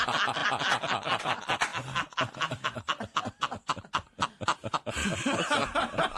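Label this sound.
laughter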